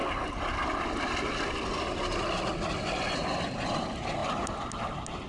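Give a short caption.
Aero L-39 Albatros jet trainer flying past, its single turbofan engine making a rushing jet noise with a whine.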